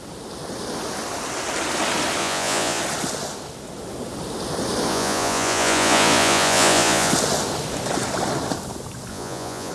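Ocean waves washing in and receding, swelling twice to a peak and falling away between them.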